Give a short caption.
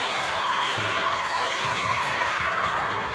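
Basketball dribbled and bouncing on a hardwood gym floor during play, with voices of players and spectators talking and calling out throughout, the whole mix echoing in a large gym.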